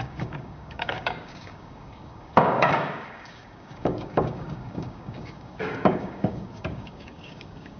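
Mazda MX-5 front brake caliper clunking and knocking against the disc and its mounting as it is wiggled off and handled. The loudest clunk comes about two and a half seconds in, a few more knocks follow over the next few seconds, and then only faint handling remains.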